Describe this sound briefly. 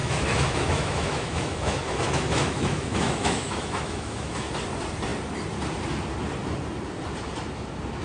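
Steel-wheeled New York City subway train running along an elevated station platform, with a rumble and rapid wheel clicks that slowly fade.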